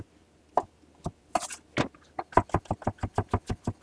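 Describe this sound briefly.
Chef's knife slicing through cremini mushrooms and tapping on a wooden butcher-block cutting board.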